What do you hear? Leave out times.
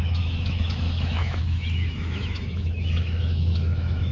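Outdoor ambience.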